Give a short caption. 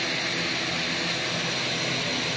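Twin-engine turboprop airliner's engines running on the apron.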